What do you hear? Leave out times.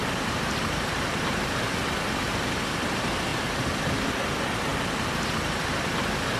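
Steady city street traffic noise: vehicle engines and road sound blended into an even, unbroken background with no single standout event.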